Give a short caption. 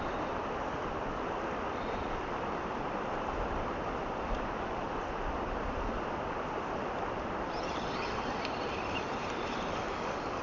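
Shallow mountain river flowing fast over a stony bed, a steady rush of water close to the microphone.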